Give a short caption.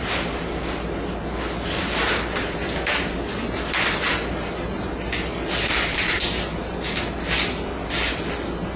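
African grey parrot rummaging in an open kitchen drawer, his beak knocking and rustling against what is inside: irregular sharp clicks and short scrapes.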